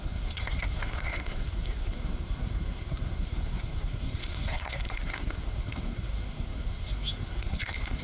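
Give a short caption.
Eastern bluebirds bathing in a shallow birdbath.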